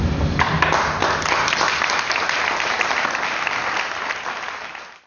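Audience applause, starting about half a second in as a low steady drone fades out, then thinning and cut off abruptly near the end.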